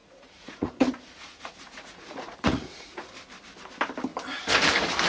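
Bare hands crumbling and stirring peat-based potting substrate in a plastic bucket: a dry, crumbly rustle with a few knocks against the bucket, the rustle growing loudest near the end.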